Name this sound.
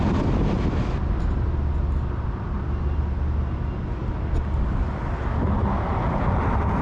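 road traffic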